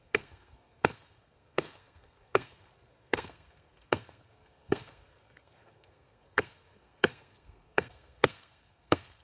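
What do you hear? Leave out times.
A hand-held sharp stone chopping at the base of a sapling.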